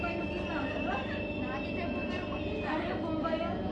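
Singapore MRT train heard from inside the car as it runs along a station platform: a constant running rumble and hum, with a steady high whine that stops about three seconds in.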